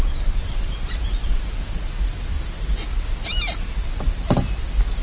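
Outdoor ambience: a steady low rumble with faint, scattered bird calls. One short, high, wavering call sounds about three seconds in.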